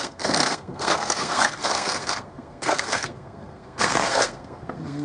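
Aluminium foil crinkling and crackling as a foil pack is pulled open by hand, in about six short bursts with brief pauses between them.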